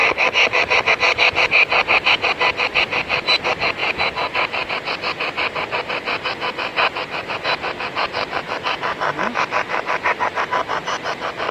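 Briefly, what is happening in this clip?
Spirit box sweeping through radio stations.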